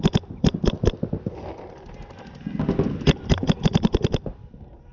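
Paintball markers firing rapid strings of shots: a fast close burst of about ten shots a second in the first second, fainter shots from across the field, then another close burst of about a dozen shots between about three and four and a half seconds in.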